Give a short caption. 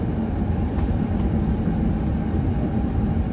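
Škoda RegioPanter electric multiple unit running at speed, heard from the cab: a steady rumble of wheels on the rails under a faint steady traction whine.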